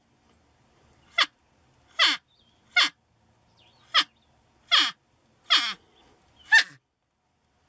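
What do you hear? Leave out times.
North American porcupine calling: about a dozen short, high cries at uneven intervals, each sliding steeply down in pitch, some ending in a buzzy whine.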